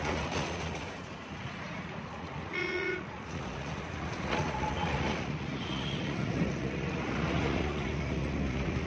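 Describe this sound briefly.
Steady road traffic noise heard from a moving vehicle.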